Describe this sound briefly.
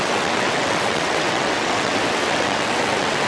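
Steady outdoor ambient noise: an even rushing hiss with no distinct events.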